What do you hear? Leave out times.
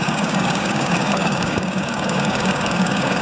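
VW Polo petrol-car engine idling steadily, heard close up in the open engine bay.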